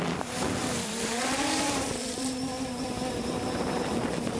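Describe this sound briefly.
3DR Solo quadcopter's electric motors and propellers running steadily, heard up close from its onboard camera.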